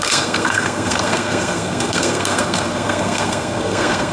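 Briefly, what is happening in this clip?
Sparse light clicks and taps of kitchen handling, with raw calf's liver slices being laid in a dish and salted, over a steady low hum.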